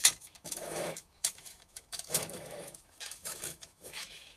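Irregular metallic clicks, knocks and short scrapes of stove parts being handled as a propane adapter is fitted to an Optimus Polaris camping stove.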